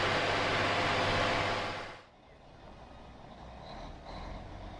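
Heavy farm vehicle engine and machinery running loud. About two seconds in, the noise cuts off suddenly to a quieter low engine rumble.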